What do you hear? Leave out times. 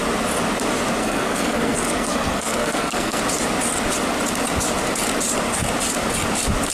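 Scissors cutting a sheet of paper.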